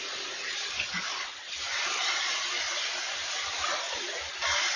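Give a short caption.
Tap water spraying into a basin of water as salted napa cabbage is rinsed by hand.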